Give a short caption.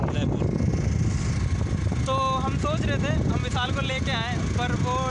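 Steady, loud wind buffeting the phone's microphone while riding a motorcycle at speed, with the bike's running and road noise underneath.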